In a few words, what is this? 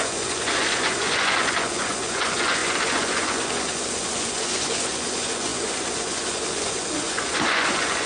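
wrapping paper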